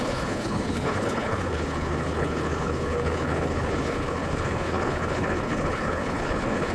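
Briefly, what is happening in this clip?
12-valve Cummins straight-six diesel with compound turbochargers pulling hard under acceleration, heard from inside the cab.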